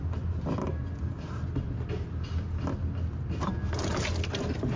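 Hand tools clicking and knocking against engine parts as a fitting is worked loose, with a brief clattering, rustling burst about four seconds in.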